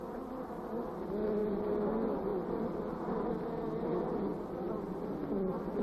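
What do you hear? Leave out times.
Honey bees humming in the hive: a faint, steady drone from many bees, its pitch wavering slightly.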